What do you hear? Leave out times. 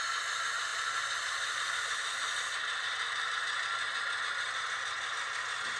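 HO scale model EMD SW1200 diesel switcher locomotive running on the track.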